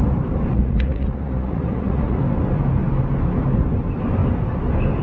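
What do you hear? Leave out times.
Steady rumble of a car driving along a paved road, heard from inside the cabin: tyre, engine and wind noise.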